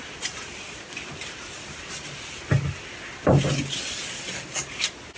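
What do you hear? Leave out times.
Crumpled newspaper rubbing against a glass mirror in faint wiping strokes.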